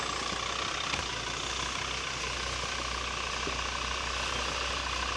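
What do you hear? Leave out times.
Jeep Grand Cherokee engine running low and steady as the 4x4 crawls slowly along a rocky track.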